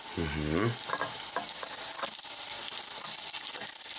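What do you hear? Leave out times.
Halved puffball mushrooms frying in melted butter in a pan: a steady sizzle with fine crackling, as more pieces are dropped in by hand.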